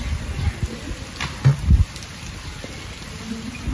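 Light rain falling and dripping on a wet brick lane, with a few low thumps and clicks, the loudest about two seconds in.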